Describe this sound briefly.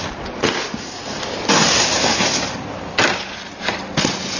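Snowboard scraping and hissing over packed snow and sliding on a metal rail and a box, with several sharp knocks and clacks as the board hits and leaves the features and lands.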